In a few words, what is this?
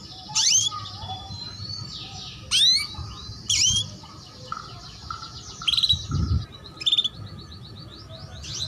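canary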